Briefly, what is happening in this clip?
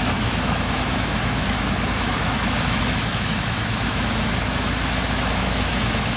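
One Rolls-Royce Merlin V12 engine of an Avro Lancaster bomber running steadily on the ground, with the other three engines stopped: a deep, even engine drone.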